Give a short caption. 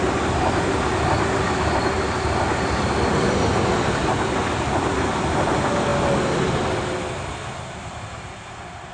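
Two coupled Stadler Flirt electric multiple units passing at speed on the near track.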